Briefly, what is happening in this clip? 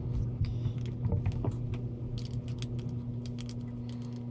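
Small metal and plastic carburetor parts being handled and fitted by hand.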